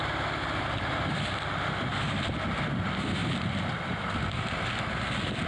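Tractor engines working under load, hauling a heavily loaded sugarcane trolley, with wind buffeting the microphone.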